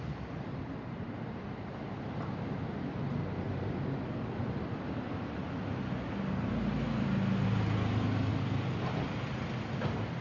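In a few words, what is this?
traffic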